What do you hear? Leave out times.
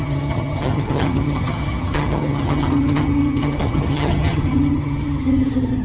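Rear-loader garbage truck running a packer cycle: the engine and hydraulics hold a steady raised hum while bulky items crack and knock in the hopper.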